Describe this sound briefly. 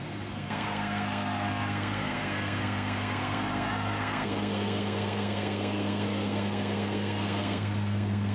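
Steady low vehicle engine hum with road and traffic noise, changing abruptly several times as one stretch of street recording gives way to the next.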